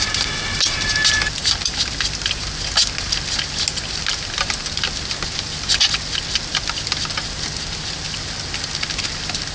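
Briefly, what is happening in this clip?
Hedgehog feeding: faint, scattered clicks and crunches of chewing and nosing about at the food, with a few sharper clicks now and then, over a low steady hum.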